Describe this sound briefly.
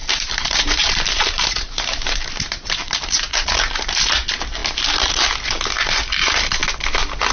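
Plastic trading-card pack wrapper being opened and crumpled in the hands: a dense, irregular crinkling crackle.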